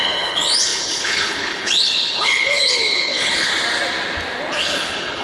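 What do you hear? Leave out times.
Beluga whales calling in air. A string of long, steady whistles with rising starts overlap one another.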